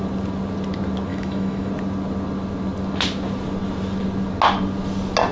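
Mushroom gravy poured from a glass bowl over a Salisbury steak on a plate: quiet wet sounds with a few light clicks and taps, the sharpest about four and a half seconds in, over a steady low hum.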